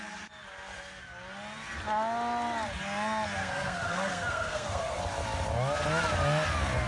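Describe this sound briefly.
Arctic Cat 370 snowmobile's small two-stroke engine revving hard, its pitch holding, dropping and climbing again with the throttle.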